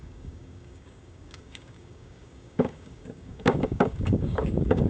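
Metallic clicks and knocks of a pistol being handled at the bench as a failure to eject is cleared: a single sharp click about three seconds in, then a quick run of clicks and knocks from about four seconds on. Low wind rumble on the microphone underneath.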